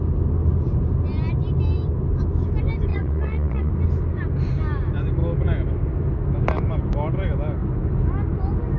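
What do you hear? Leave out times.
Steady road and engine rumble heard inside a car's cabin while it cruises at motorway speed, with faint talking at times.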